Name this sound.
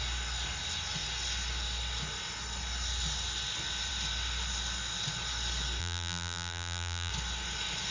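steam locomotive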